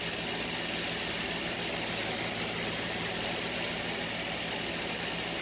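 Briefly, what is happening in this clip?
Sawmill running steadily, its engine holding an even pitch with no revving or stopping throughout.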